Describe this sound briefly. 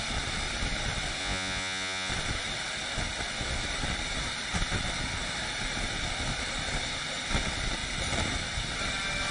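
Steady rushing noise with a fluttering low rumble: air buffeting the microphone.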